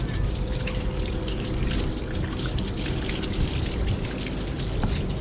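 Water running from an outdoor tap over a gutted flathead held in the hands, splattering and trickling onto a metal cleaning table.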